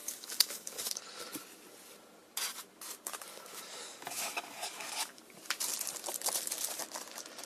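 Clear plastic bag crinkling and styrofoam packing rubbing and creaking as a bagged clock radio is handled and lifted out of its foam box insert, in irregular bursts of crackle with a sharp click about half a second in.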